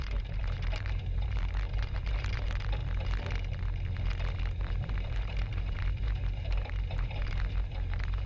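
Rotax 582 two-stroke twin of a Skyranger ultralight idling steadily on the ground, with prop wash crackling on the outside-mounted microphone.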